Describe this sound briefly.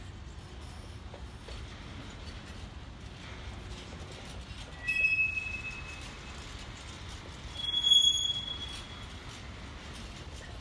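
Freight train wagons rolling past at a steady pace: a continuous low rumble of steel wheels on rail.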